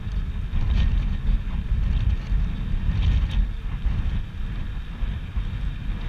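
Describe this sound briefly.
Wind buffeting the camera microphone while riding a bicycle, a rough, steady rumble that keeps rising and falling, with a higher hiss that comes and goes.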